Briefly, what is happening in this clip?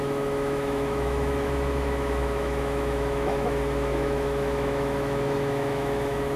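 A large forklift's engine runs under load over a constant machine drone, swelling in pitch and level a few times as it carries a heavy hot steel blank.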